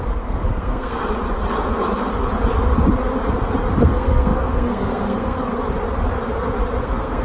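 Honeybees buzzing around an opened hive and a board of shaken-off bees, with a brief thump about three and a half seconds in.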